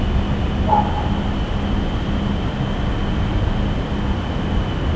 "Winter Sunny Sunday, reading book on terrace with radio in the time of COVID19": soundscape.
Chapter CLV of Ascolto il tuo cuore, città. I listen to your heart, city
Sunday January 31th 2021. Fixed position on an internal terrace at San Salvario district Turin, reading “Répertoire des effets sonores”: at the end RAI RadioTre transmits intersting contents about Radio and live concerts in the pandemic era. Almost three months of new restrictive disposition due to the epidemic of COVID19.
Start at 00:35 P.m. end at 01:38 p.m. duration of recording 01:03:22
Torino, Piemonte, Italia, 31 January 2021, ~13:00